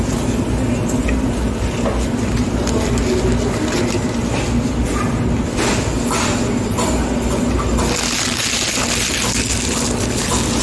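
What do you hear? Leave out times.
Paper food wrapper crinkling and rustling as it is handled.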